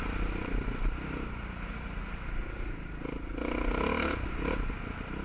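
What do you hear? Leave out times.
Honda XR650R's single-cylinder four-stroke engine running as the bike rides over a rough stony track, with stones clattering and scraping under the tyres. Several loud bursts of rushing noise come and go along the way.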